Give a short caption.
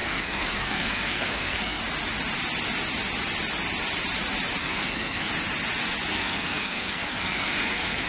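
Tall fountain water jets spraying into the air and falling back onto the water, a steady hissing rush.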